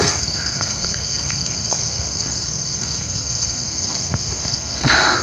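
A steady, high-pitched chorus of insects with a fine pulsing texture. A few faint clicks and a brief rustle come near the end.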